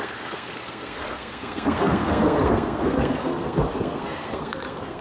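Heavy rain falling steadily, with a rumble of thunder about two seconds in that swells and then fades over a couple of seconds.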